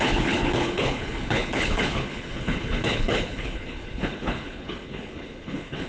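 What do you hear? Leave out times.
JR East 209 series electric multiple unit pulling out, its wheels clicking over the rail joints in a quickening rhythm as the cars go past.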